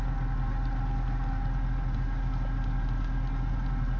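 Boat motor running steadily at low speed, its pitch even throughout.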